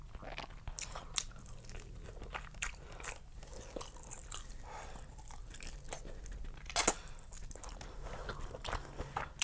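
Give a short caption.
Close-miked chewing and biting while eating ribs off the bone by hand, with many short sharp mouth clicks and smacks.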